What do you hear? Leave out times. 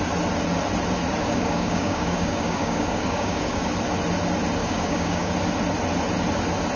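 Pot of water at a hard rolling boil with homemade boilies cooking in it: a steady, even rushing noise that does not change.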